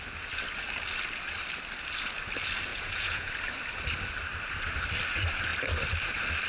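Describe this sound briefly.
River water rushing and gurgling steadily around a packraft, over a low rumble, with a few knocks now and then.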